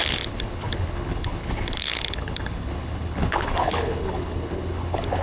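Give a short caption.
Irregular splashing and sloshing as a hooked peacock bass thrashes at the surface on a fly line, with scuffs and handling noise, over a faint low steady hum.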